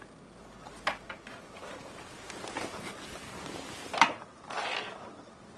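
A small plastic tube knocking and sliding on a wooden floor as a kitten bats at it, with a few sharp knocks, the loudest about four seconds in, and short scuffling rustles between them.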